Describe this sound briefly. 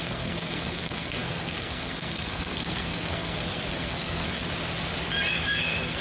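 Eggs frying in butter in a cast iron skillet: a steady, quiet sizzle with a few small pops, over a low steady hum.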